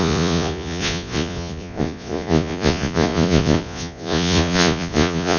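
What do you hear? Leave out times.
Utility knife slitting packing tape and cardboard on a box: a run of short, irregular scraping and ripping strokes, a few of them sharper.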